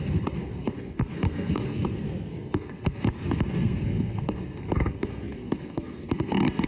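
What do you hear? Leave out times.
Aerial fireworks shells bursting in quick succession: many sharp bangs and crackles over a continuous low rumble.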